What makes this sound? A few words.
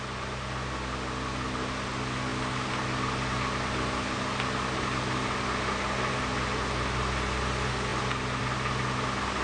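motorcycle engine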